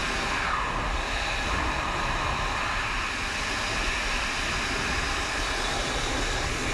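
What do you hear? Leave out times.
Steady wind rush on a helmet-mounted action camera during skydiving freefall.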